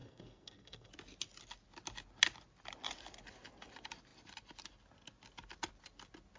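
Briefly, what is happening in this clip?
Irregular small clicks and taps of plastic and metal parts as the circuit board and tape mechanism of a Sony TCM-450 cassette recorder are handled and fitted into its shell.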